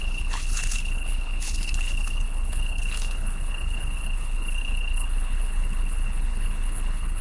Rheinufer, Köln, Deutschland - Italian tree crickets, ship drone
Weinhähnchen (Italian tree cricket, Oecanthus pellucens) near river Rhein, Köln, very deep drone of a ship passing by
(Sony PCM D50)
Nordrhein-Westfalen, Deutschland, 31 July, 23:15